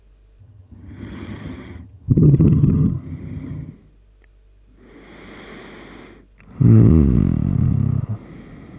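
Close-miked man's breathing, two slow cycles. Each is a soft in-breath followed by a louder, rough out-breath.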